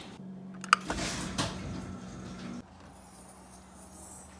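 Wheeled suitcase and car rear hatch being handled: a sharp click about a second in, then about two seconds of rattling and rumbling, over a faint steady low hum.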